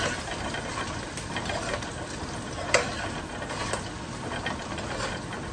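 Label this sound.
frying food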